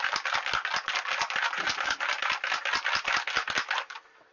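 Rapid rattling clicks of a bottle of airbrush paint being shaken to mix it, stopping abruptly about four seconds in.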